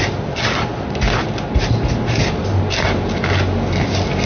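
Dry breadcrumbs rustling and scraping against a mixing bowl as they are rubbed and tossed by hand in repeated strokes, about once or twice a second, working ube flavouring through the crumbs to colour them.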